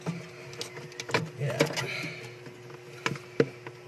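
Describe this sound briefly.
Scattered clicks and light knocks as parts and wiring are handled and refitted at a no-frost refrigerator's evaporator coil, over a steady low hum.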